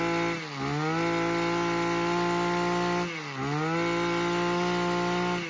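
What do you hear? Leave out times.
Husqvarna 132 brush cutter's 32cc two-stroke engine starting.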